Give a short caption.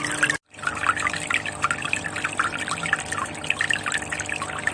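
Aquarium water trickling and splashing steadily from a spout, over a low steady hum.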